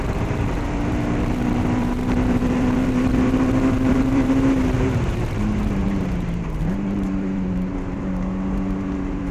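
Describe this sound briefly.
Honda S2000 AP1's 2.0-litre VTEC four-cylinder engine, heard from inside the cabin, with a test pipe, Comptech cat-back exhaust and K&N intake, driven hard around a road course. Its pitch climbs under throttle and drops sharply several times through the gear changes and corners.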